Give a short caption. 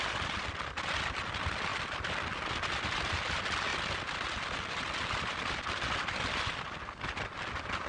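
Wind rushing over the camera microphone of a motorcycle at motorway speed: a loud, steady, crackling hiss that buries the engine and tyre sound.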